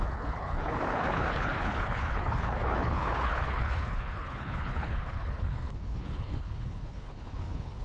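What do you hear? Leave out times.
Wind buffeting the camera microphone of a bicycle being ridden at speed, a steady low rumble.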